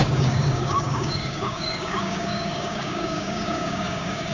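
Savanna ambience: small birds chirping and whistling on and off over a steady insect hum, with a brief low rumble right at the start.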